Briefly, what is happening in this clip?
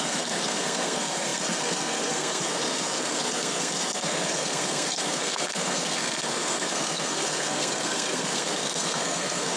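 Steady trickle of water running into a shallow pebble-bottomed bird pond, with a handful of short splashes from a male indigo bunting bathing in it.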